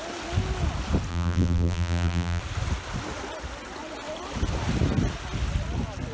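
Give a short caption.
Small sea waves breaking and washing up the shore in a steady wash, with wind buffeting the microphone in gusts now and then.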